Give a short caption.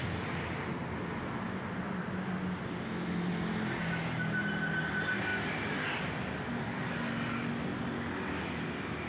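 Steady road traffic: cars and motorbikes running along a busy street, with the sound swelling and fading several times as single vehicles pass close by.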